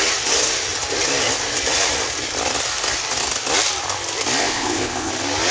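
Dirt bike engines revving, the pitch rising and falling again and again as the throttle is worked.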